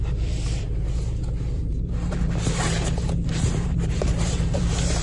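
Handling noise of a phone and its cardboard box: rustling and sliding with a few light taps and short squeaks over a low steady hum, ending in a sharp thump just before the sound cuts off.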